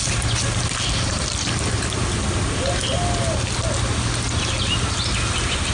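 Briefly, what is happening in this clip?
Metal spatula stirring curry in a steel bowl, clinking and scraping against the metal.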